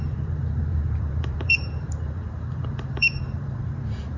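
BossComm iFix435 OBD2 scan tool beeping as its buttons are pressed: three short, high beeps about a second and a half apart, each just after the faint click of a key.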